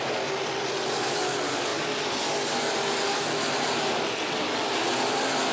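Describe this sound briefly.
IMCA Sport Mod dirt-track race cars' V8 engines running hard at racing speed, several cars at once, a loud steady engine noise with the pitch shifting slightly as they go around the oval.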